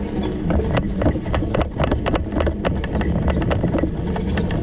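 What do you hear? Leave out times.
Street traffic heard from a moving bicycle.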